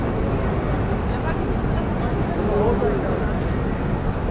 berlin: hermannplatz - the city, the country & me: 1st may riot
police cars, vans, trucks and water guns waiting on the revolution, chanting demonstrators, police helicopters, sound of police sirens and bangers, people leaving and entering the subway station
the city, the country & me: may 1, 2011